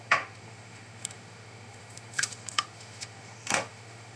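Several short clicks and taps of plastic syringes being handled and laid on an examination table, the loudest about a quarter second in, over a steady low hum.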